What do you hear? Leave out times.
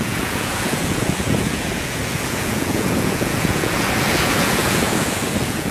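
Small sea waves breaking and washing up a sandy beach in a steady rushing surf.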